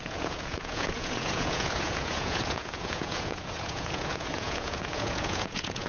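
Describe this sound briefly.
Steady rain falling, with many sharp ticks of drops striking umbrellas close by.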